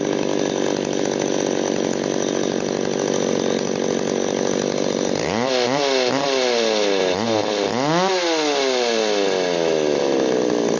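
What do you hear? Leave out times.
McCulloch 650 Pro two-stroke chainsaw engine running without bar or chain, revved up and down in repeated bursts of throttle with steady idling between them. It is a test run on a freshly fitted clutch rim sprocket.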